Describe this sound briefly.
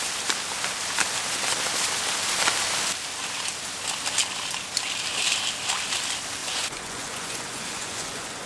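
Rain falling steadily on a tent.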